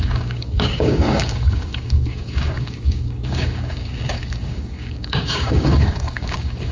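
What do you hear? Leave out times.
Wooden spoon stirring and scraping chopped vegetables in a non-stick frying pan, with scattered knocks of the spoon against the pan, over a steady low hum.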